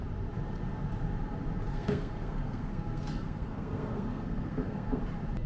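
Steady low rumble of restroom room noise, with two sharp clicks a little over a second apart near the middle and a couple of light knocks later, as a toilet stall door is handled and opened.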